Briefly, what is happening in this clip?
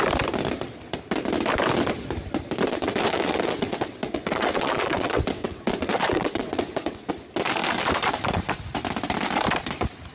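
Fireworks display firing a rapid, continuous barrage: shells and low-level fireworks bursting one after another with dense crackling, with only a few brief lulls.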